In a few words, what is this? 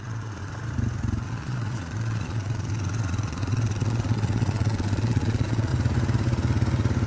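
ATV engine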